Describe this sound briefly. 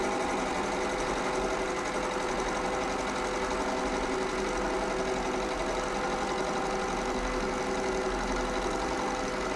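WM210V variable-speed bench lathe running steadily while turning a Delrin workpiece.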